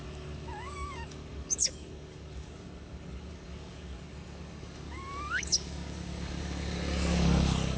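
Long-tailed macaques giving a few short, high, whistle-like coo calls, some arched and some sweeping sharply upward. A steady low hum runs underneath and swells into a rumble near the end.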